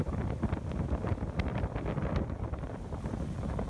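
Wind buffeting the phone's microphone on a speedboat under way, over the boat's engine and the rush of its churning wake.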